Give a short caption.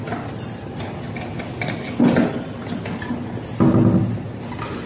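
Eating at the table: fingers mixing rice on steel plates and chewing, with small clicks.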